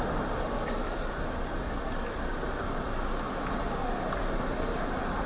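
Steady rushing wind and road noise on the microphone of a bicycle riding through city traffic, heaviest in the low end.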